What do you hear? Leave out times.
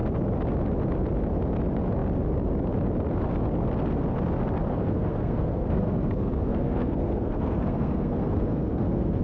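Steady wind rumble on the microphone over road noise from a moving vehicle.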